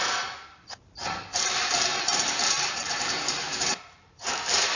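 Ryobi cordless drill drilling out the stud holes of a metal engine windage tray, a sustained grinding whir in three runs with short pauses about a second in and at about four seconds.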